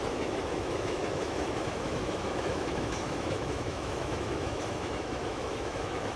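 Freight train wagons rolling past, a steady rumble of wheels on rail.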